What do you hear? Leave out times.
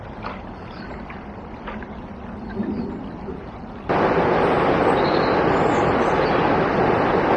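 Flooded river water.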